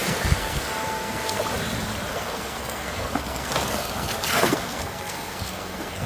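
River water rushing and splashing steadily around a raft, with a couple of louder splashes about four and four and a half seconds in.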